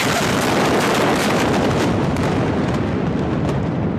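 The 2020 Beirut port explosion's blast wave reaching the phone: a sudden, very loud roar that sets in at once and goes on for seconds, with scattered sharp cracks near the end.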